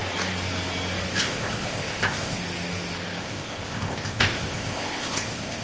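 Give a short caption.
Steady low hum.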